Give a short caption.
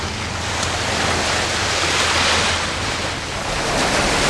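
Harbour water lapping and splashing, with wind rushing over the microphone.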